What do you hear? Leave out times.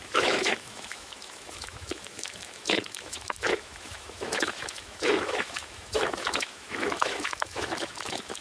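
Steady rain with rainwater running along a kerb, and sneakers splashing and stepping in the shallow water.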